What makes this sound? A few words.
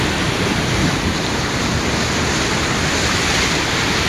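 wind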